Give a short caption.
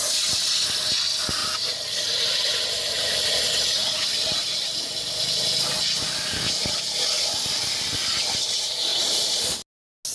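Pressure-washer jet hissing and splashing on a bare diesel engine block with the cylinder head off, flushing out the cylinders and the water and oil passages.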